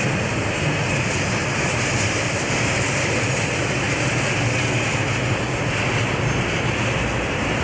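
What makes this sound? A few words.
freight train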